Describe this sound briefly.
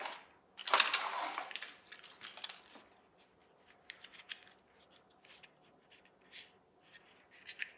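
Hands handling cardboard packaging: scattered rustles, slides and scrapes of paper and card.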